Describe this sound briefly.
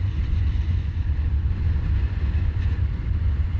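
A 2015 Ducati Multistrada's V-twin engine running steadily under way, mixed with a low, even rumble of wind on the microphone and road noise.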